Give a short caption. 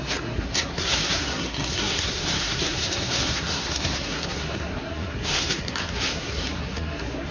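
A plastic bag rustling and crinkling in bursts as raw peanuts are handled and taken out of it, over a steady low background hum.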